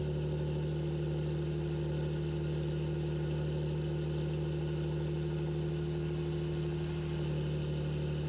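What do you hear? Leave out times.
John Deere 8330 tractor's six-cylinder diesel engine running steadily as the tractor drives across a field.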